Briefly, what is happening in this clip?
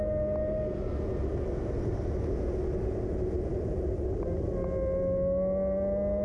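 Electric motor of an e-bike whining over wind and road rumble.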